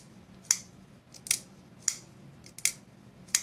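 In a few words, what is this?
folding knife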